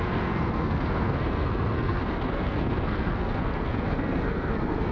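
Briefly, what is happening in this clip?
Racing kart engine running hard on track, heard onboard with heavy wind rush on the microphone; the engine note rises and falls as the kart accelerates and lifts for corners.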